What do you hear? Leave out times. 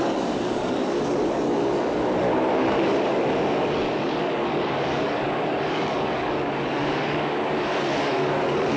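Ice speedway racing motorcycles running hard through a turn: a steady, pitched engine drone that wavers slightly in pitch, with a rushing hiss above it.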